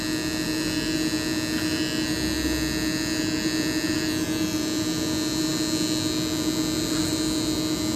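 Corded electric hair clippers running against the hairline during a haircut, a steady buzz.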